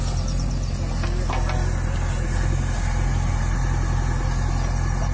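Diesel engine of a JCB 3DX backhoe loader running steadily while the backhoe works soil, a continuous low drone.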